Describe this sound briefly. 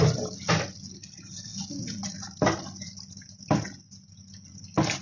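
Silicone spatula stirring prawns in a thick, watery sauce in a non-stick pan.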